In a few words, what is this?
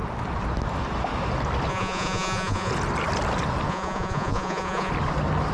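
river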